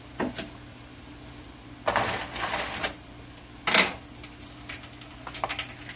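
Chopsticks clicking against a small frying pan and a shrimp cracker being lifted out of hot oil and set on paper towel: a few sharp clicks and a short rustle, then faint crackling of frying oil near the end.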